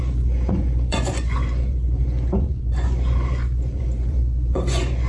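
A utensil stirring dry, seasoned rotini pasta in a stainless steel skillet: soft scraping with a few light clinks against the pan, over a faint steady low hum.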